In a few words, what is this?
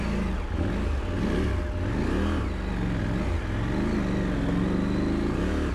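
motorcycle engine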